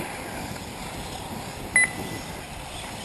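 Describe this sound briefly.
Wind rumbling on the microphone.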